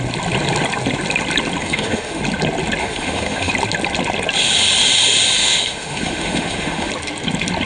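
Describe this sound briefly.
Scuba diver breathing through a regulator underwater.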